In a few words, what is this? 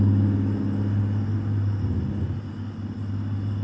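vehicle engine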